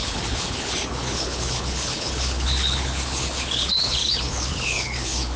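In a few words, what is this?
birds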